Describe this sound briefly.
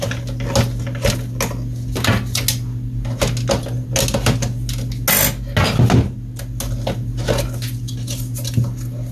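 Plastic parts and cable clamps of a partly disassembled Canon Pixma MG6220 inkjet printer clicking and knocking as they are handled and the carriage cords are freed. The clicks are irregular.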